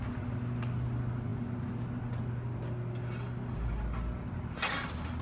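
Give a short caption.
Mack garbage truck's diesel engine running steadily, heard from inside the cab.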